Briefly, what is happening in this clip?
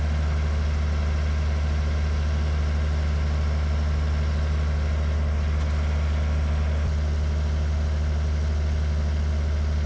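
A loud, steady, low mechanical drone that never changes in level.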